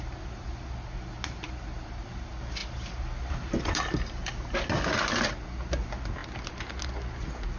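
Workbench handling noise: a few sharp clicks, then a burst of light metallic clinking and rattling from about three and a half to five and a half seconds in, over a steady low hum.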